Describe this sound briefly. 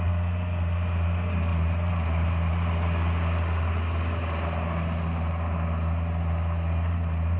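Bobcat S130 skid steer loader's diesel engine running steadily as the machine is driven.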